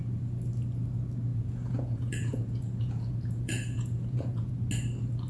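Close-up wet chewing of a mouthful of Brussels sprout, with three sharp clinks of a metal fork against the plate, over a steady low hum.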